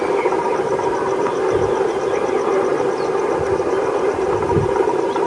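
EMD WDP 4B diesel locomotive approaching from a distance, heard as a steady low drone, with low rumbles growing near the end. An insect chirps high up in a fast, even pulse over it.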